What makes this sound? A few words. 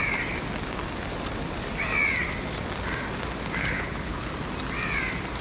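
crow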